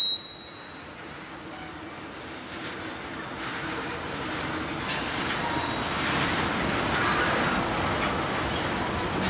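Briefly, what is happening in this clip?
Railroad tank cars of a freight train rolling past, their steel wheels rumbling and clattering over the rails, growing louder.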